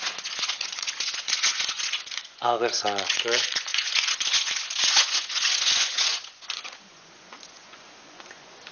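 Bubble wrap and a thin plastic bag crinkling and rustling as they are pulled off a wristwatch by hand, stopping about six seconds in.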